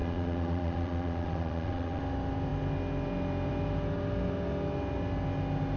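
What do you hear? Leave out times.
Diesel engine of a John Deere compact track loader running at a steady, constant speed as the machine drives, with a few faint clicks.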